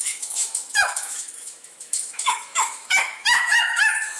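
Short, high, dog-like yelps and barks: one drops in pitch about a second in, then a quick run of five or six comes in the last two seconds.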